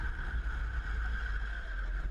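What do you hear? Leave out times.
Go-kart engine heard from the driver's seat while lapping a track. Its pitch rises on the straights and drops each time the throttle is lifted for a corner, over a strong low rumble of wind on the microphone.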